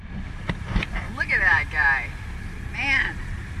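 Steady low rumble of a boat at sea, with two sharp knocks about a second in and brief voices exclaiming over it.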